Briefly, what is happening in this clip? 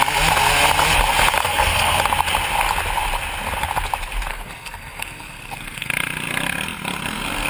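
Motocross bike engine revving hard under racing load, the pitch rising and falling through the gears, heard from a helmet-mounted camera with wind noise.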